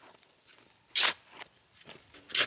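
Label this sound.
knocks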